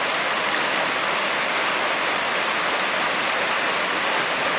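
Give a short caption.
Small rocky stream rushing and splashing over stones and little rapids: a steady, unbroken rush of water.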